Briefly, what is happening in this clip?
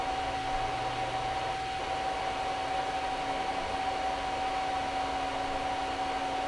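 Small cooling fans of a desktop laser engraver and its 2.5 W laser module running: a steady whir with a constant thin whine.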